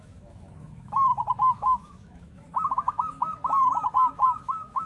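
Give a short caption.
Zebra dove singing.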